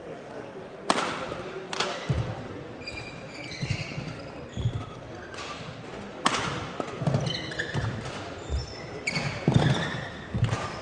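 Badminton rally in a large sports hall: sharp cracks of rackets striking the shuttlecock, each ringing in the hall's echo, between high, short squeaks of court shoes and thuds of footwork on the court floor.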